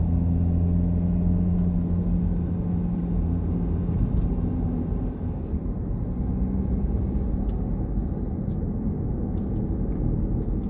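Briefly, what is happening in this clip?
Car engine running while driving, heard from inside the cabin, with a steady low hum whose pitch shifts a few times as the revs change, over continuous road rumble.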